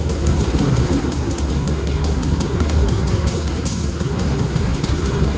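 Diesel-electric locomotive (a CC 201) running steadily with a deep, even rumble.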